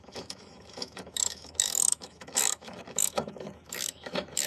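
Socket ratchet wrench clicking in a handful of short bursts as its handle is swung back and forth, tightening a scraper-blade nut.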